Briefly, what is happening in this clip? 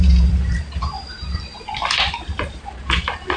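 Close wet eating sounds: fingers squishing chutney-soaked medu vada and wet chewing, heard as scattered small clicks and smacks.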